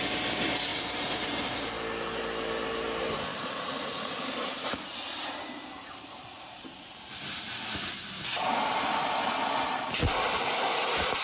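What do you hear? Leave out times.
Plasma cutter arc hissing steadily as a CNC plasma table cuts 16-gauge mild steel sheet.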